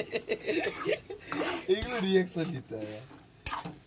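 A steel ladle stirs and scrapes chicken kosha in a steel kadai: quick, regular metal-on-metal scrapes, then two sharp knocks of the ladle on the pan.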